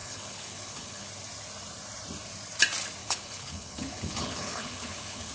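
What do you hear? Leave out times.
Potato slices deep-frying in hot oil, a steady sizzle, broken by a few sharp clicks of a metal skimmer knocking against the pot as the slices are stirred and lifted out.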